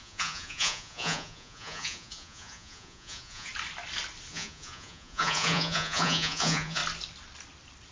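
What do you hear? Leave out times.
Soapy water sloshing and splashing in a sink basin in irregular bursts as a wet curly wig is squeezed and wrung out by hand.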